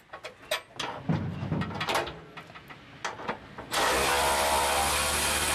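Small clicks and clatter of tools and metal being handled. About four seconds in, a cordless electric ratchet starts running steadily, spinning out a bumper bolt.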